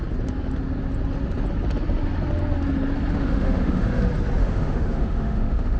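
City street traffic: a steady low rumble of cars on the road, with a passing vehicle's engine hum that falls slightly in pitch over a few seconds.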